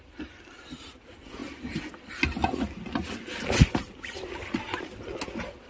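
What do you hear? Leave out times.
Irregular knocks, scrapes and crunches of someone clambering over rock and loose stones in a narrow mine tunnel.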